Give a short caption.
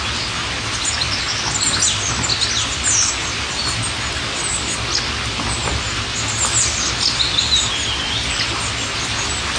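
Steady rain falling on leaves, with songbirds chirping and twittering over it in several bursts and a thin high call repeated through it.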